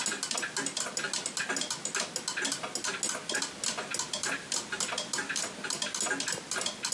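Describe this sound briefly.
A 1928 Gilbert pendulum wall clock ticking quietly and steadily, its eight-day-style movement running with all ten bushings freshly replaced.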